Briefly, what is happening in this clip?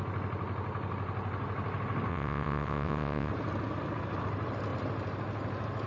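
Motorcycle engine running at low speed, its revs rising and falling during slow manoeuvres.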